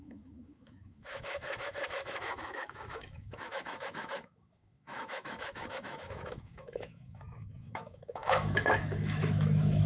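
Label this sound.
hand saw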